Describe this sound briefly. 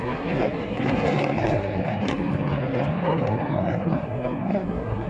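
Steady roar of jet engines from a pair of military fast jets flying past in formation.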